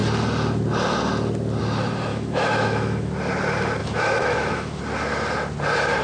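A hiker breathing heavily from exertion, a breath about every second and a half, with one sharp tap a little before the end.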